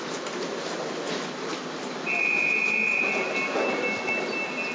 Soundscapes > Urban
Busy train station ambience 02
Stereo recording of a crowded train station with people talking, footsteps, announcements, and passing trains. Constant background activity.